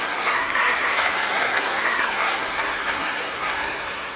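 Congregation applauding, many people clapping together, tapering off near the end.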